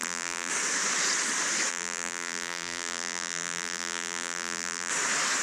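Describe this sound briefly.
Small shallow stream running over a gravel and cobble bed: a steady rush of flowing water.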